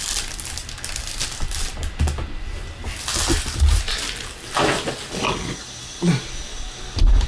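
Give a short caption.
Sports card packs being opened and handled: wrappers crinkling and tearing and cards shuffled, with a few dull thumps.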